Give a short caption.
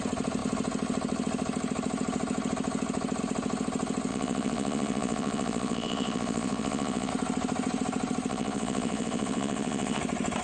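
The engine of a trailer-mounted hydraulic log splitter being started.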